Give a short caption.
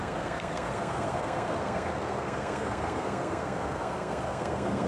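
First-generation MTR M-Train (Metro-Cammell electric multiple unit) running through an underground station without stopping: a steady rumble of wheels and traction motors.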